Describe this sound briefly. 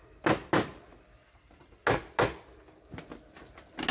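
A series of sharp, irregular blows from a hand tool striking hard material, such as hammering or chopping.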